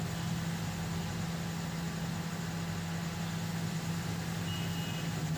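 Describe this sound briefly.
A steady low mechanical hum over a constant noise bed.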